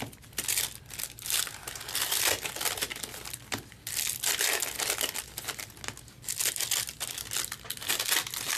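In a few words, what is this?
card pack wrapper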